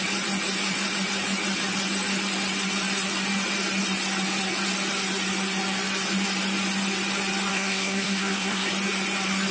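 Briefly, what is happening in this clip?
Electric mixer grinder with a stainless steel jar running at full speed, grinding roasted onion and whole spices with a little water into a wet paste.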